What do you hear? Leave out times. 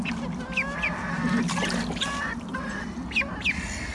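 Ducklings and chickens calling: many short, high, falling peeps, with a few longer calls mixed in.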